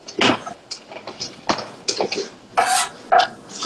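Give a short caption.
Chef's knife slicing peeled garlic cloves on a wooden cutting board.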